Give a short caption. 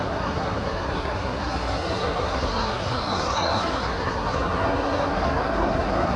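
Steady background rumble and hiss.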